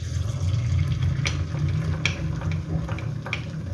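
Beaten egg sizzling in hot oil in a kadai: a steady hiss that starts as the egg hits the oil, with scattered sharp pops.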